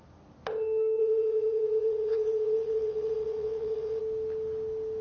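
A tuning fork on a wooden resonance box is struck once with a mallet, less than a second in. It then rings with a steady pure tone that fades slowly.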